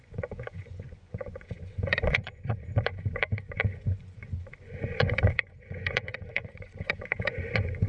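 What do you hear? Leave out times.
Kayak paddle strokes, the blades dipping and splashing in the water in an irregular rhythm over a low rumble.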